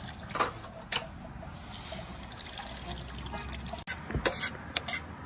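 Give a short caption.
A pot of meatball soup bubbling on a portable stove, a steady trickling sound.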